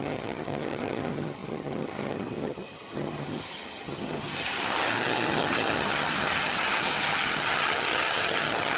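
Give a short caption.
DHC-8-402Q Dash 8 turboprop airliner's PW150A engines and six-bladed propellers droning steadily on approach, with gusts of wind buffeting the microphone.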